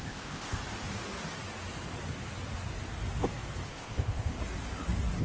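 Heavy rain pouring down steadily on a gravel road and grass during a summer thunderstorm. It cuts off abruptly just before the end.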